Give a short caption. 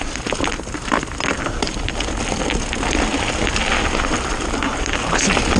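Mountain bike rolling down a loose gravel trail: tyres crunching over stones, with many irregular sharp clicks and rattles from gravel and the bike.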